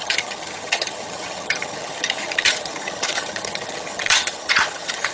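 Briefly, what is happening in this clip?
Sharp plastic clicks of Lego bricks being pressed one by one into the magazine of a Lego brick-shooter rifle, as it is loaded with eleven brick rounds. The clicks are single and fall at uneven intervals.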